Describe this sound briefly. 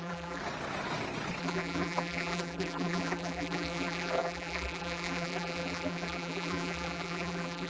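Jeep engine running steadily as the vehicle drives over a rough dirt track, with the noise of the ride and many small knocks throughout.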